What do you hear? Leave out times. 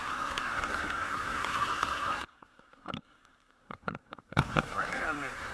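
Muffled, steady noise of a bicycle riding in the rain, with wet tyre and wind noise heard through a camera's waterproof case.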